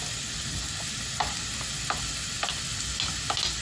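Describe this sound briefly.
Diced onion sizzling in hot oil in a frying pan.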